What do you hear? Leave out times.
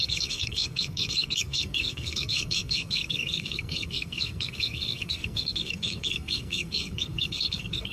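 White-throated kingfisher nestlings begging.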